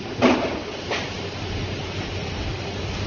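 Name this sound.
room tone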